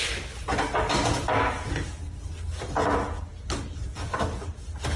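Rag wiping the fender of a John Deere LA165 lawn tractor around the fuel cap: several soft swishes of cloth rubbing on the painted surface. A low steady hum comes in near the end.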